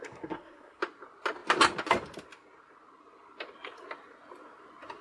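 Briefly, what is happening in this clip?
Hard plastic parts of a water dispenser's housing clicking, rattling and knocking as they are handled and worked loose.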